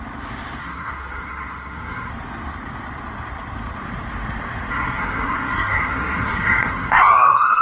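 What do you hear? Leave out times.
A fire engine's motor runs as the truck pulls out of its bay.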